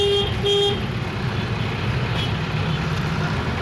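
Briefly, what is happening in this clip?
Busy road traffic with vehicle horns honking.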